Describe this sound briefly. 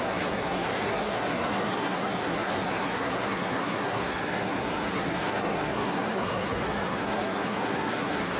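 Ocean surf breaking and washing onto the beach: a steady rush of noise with slight swells.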